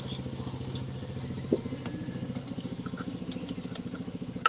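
An engine idling with an even, rapid beat, and a couple of sharp metallic clicks near the end.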